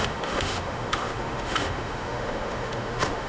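Pencil and speed square handled on cedar 2x4 boards while marking a cut line: about half a dozen light, scattered clicks and taps against the wood.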